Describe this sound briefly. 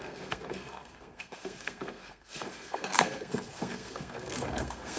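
Handling noises from packing a soft black bag: fabric rustling, irregular bumps and a zipper being worked.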